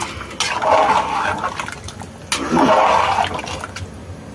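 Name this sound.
cooking pot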